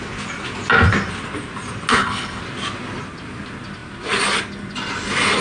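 Two sharp knocks as a steel ruler and wooden board are laid on the table saw's top, then two short scratching strokes of a line being marked on the wood along the ruler.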